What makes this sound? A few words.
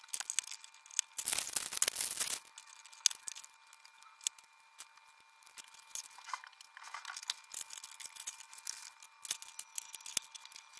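handling noise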